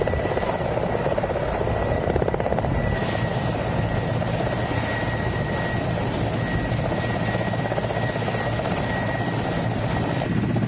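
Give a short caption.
Mi-8 helicopter landing close by: main rotor and twin turboshaft engines running loud and steady, with a high, even turbine whine over the rotor noise.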